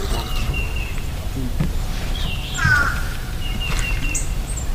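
Wild birds calling: a descending call about two and a half seconds in, with short thin whistles and brief high notes around it, over a steady low background rumble.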